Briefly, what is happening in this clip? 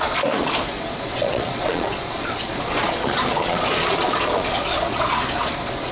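Water sloshing and being poured over a small dog standing in a partly filled bathtub, in irregular splashes and pours.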